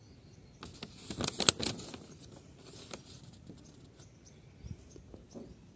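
A printed paper invoice rustling and crackling as it is handled, loudest about one to two seconds in, then faint scattered clicks and a few soft thumps.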